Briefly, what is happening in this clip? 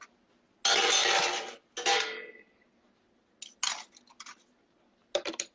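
Kitchen gear clattering as blended corn mash is emptied from a blender jar into a metal sieve.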